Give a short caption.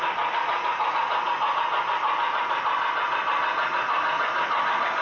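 Model trains running on a layout: a steady, even mechanical whir of motors and wheels on track, with no clear beat.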